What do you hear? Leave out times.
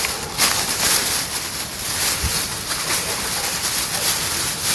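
Thin plastic bag crinkling and rustling unevenly as hands knead damp groundbait mixed with fish meal inside it.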